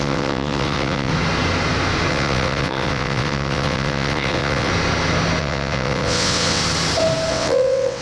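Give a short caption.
Inside an R68 subway car at a station platform, its equipment humming.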